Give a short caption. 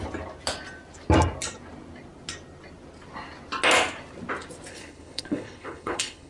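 Light, scattered clicks and taps of a small screwdriver and handled metal against a brake caliper while a square-section piston seal is worked into the groove in its bore. A couple of louder knocks stand out.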